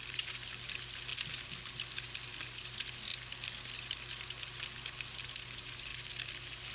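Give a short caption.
Night insects, chiefly crickets, chirping in a fast, even pulse over a steady high-pitched insect hiss.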